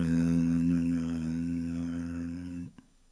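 A low sustained droning tone, steady in pitch, that slowly fades and stops about two and a half seconds in.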